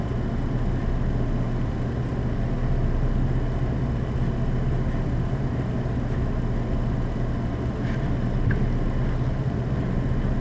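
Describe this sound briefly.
Steady low background hum, with faint scratching of a pencil writing on paper.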